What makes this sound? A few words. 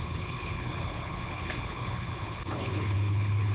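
motor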